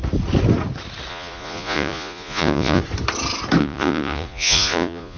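Boxer puppy scuffling with a leather bite tug on a wooden deck: scattered sharp knocks and scuffs of paws and feet on the boards, about six in the second half, with brief rustles between them.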